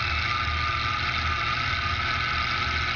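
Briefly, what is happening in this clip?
Engines of a three-engine supercharged modified pulling tractor, very loud and close, idling steadily.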